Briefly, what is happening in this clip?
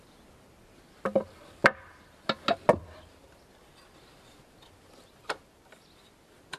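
Metal hand-plane parts knocking and clinking against a wooden workbench as the plane is handled and taken apart.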